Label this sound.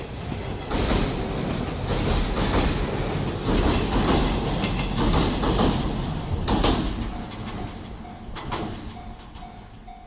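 train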